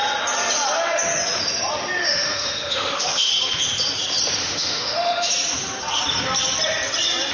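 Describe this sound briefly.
Basketball bouncing on a hardwood gym floor during play, with players and coaches shouting and calling out in an echoing gymnasium.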